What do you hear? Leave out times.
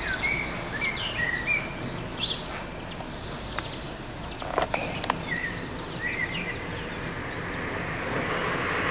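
Several garden songbirds singing in bursts of short chirps and whistled phrases, with now and then a rapid high trill.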